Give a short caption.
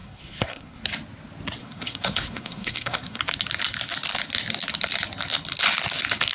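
Foil trading-card booster pack wrappers being torn open and crinkled, in two long spells of crackling.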